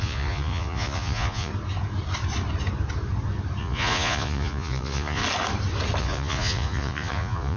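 A woven polyester belt strap rubs and scrapes as it is pulled through the slots of a hard plastic tackle box, with small plastic clicks along the way. Two louder scrapes come about halfway through.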